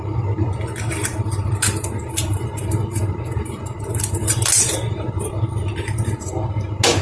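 Scissors cutting open a spiny sea urchin's shell: three sharp crunching snips, about one and a half, four and a half and six and a half seconds in, with small crackles between them.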